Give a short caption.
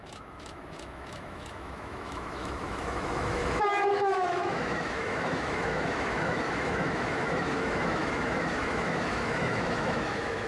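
Amtrak high-speed electric passenger train passing through a station at speed.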